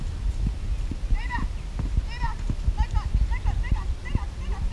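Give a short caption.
Horse's hooves thudding on grass turf at a canter, a run of dull irregular beats, with faint voices over them.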